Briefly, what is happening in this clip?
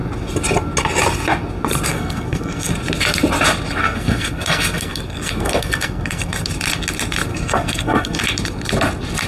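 Hands handling unboxing packaging: paper booklets, card and plastic crinkling and rustling, with many small irregular clicks and taps throughout.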